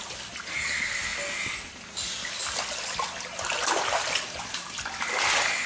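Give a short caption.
Water splashing and sloshing around a diver in a hard-hat helmet as he pulls himself up a metal ladder out of a flooded pump-station sump. It comes in several louder surges.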